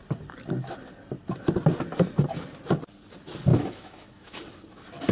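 Handling noises: clicks and clunks as a pipe fitting is connected inside a wooden box, then knocks as a padded seat lid is set down onto the box, loudest near the end.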